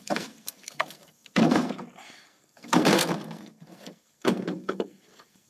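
Loose riding-mower hood being knocked and set back onto the machine: about five hollow bangs and clatters, the loudest a little under one and a half seconds in and about two and a half seconds in. The hood is not bolted on because its mounting is broken.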